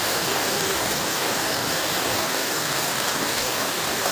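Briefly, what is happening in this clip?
Heavy rain falling steadily.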